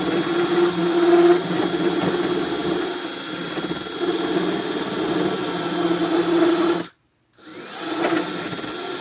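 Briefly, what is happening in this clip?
Cordless drill spinning a carbide burr, grinding away the fibreglass inner flange of a targa roof panel to open out the locating-peg slot. It runs steadily with a faint high whine, in four runs separated by short breaks.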